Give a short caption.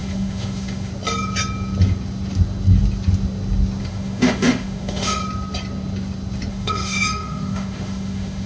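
A spoon stirring a thick onion-and-spice masala in a wide metal uruli, scraping and knocking against the pot. It makes several sharp clinks with a short metallic ring.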